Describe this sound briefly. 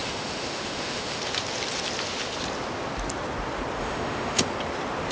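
Steady hiss of outdoor woodland ambience that cuts in suddenly after a brief silence.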